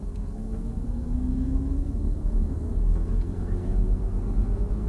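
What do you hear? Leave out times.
Mercedes EQS SUV electric drive heard from the cabin while accelerating: a low rumble with a faint whine that rises in pitch.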